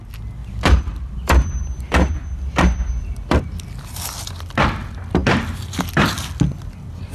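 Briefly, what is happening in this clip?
Claw hammer striking nails into wooden boards.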